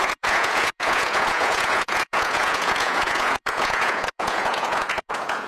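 Small audience applauding after a reading, dying away near the end, broken by several brief dropouts in the audio.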